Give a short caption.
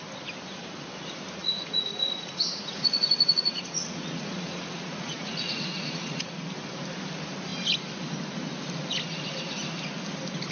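Steady rain falling on foliage with small birds chirping and twittering on and off.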